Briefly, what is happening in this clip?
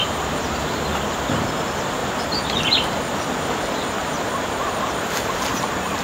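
Steady outdoor background hiss.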